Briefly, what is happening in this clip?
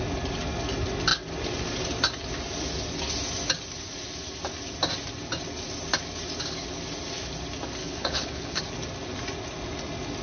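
Noodles stir-frying in a hot wok: a steady sizzle with a metal spatula scraping and clacking against the pan, a few loud knocks early on.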